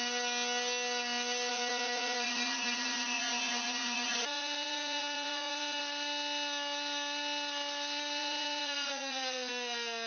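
Pulsed MIG welding arc on aluminum from an HTP Pro Pulse 200 welder: a steady, high-pitched buzz that steps up in pitch about four seconds in, then slowly falls in pitch over the last three seconds.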